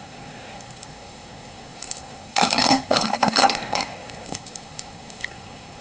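Small hard clicks and clinks of make-up items being handled while a lip pencil is picked up: a quick cluster about one and a half to three and a half seconds in, then a couple of faint ticks.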